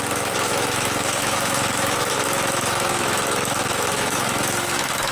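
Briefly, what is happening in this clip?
Single-axle walk-behind tractor's engine running steadily under load while its front sickle-bar mower cuts tall grass.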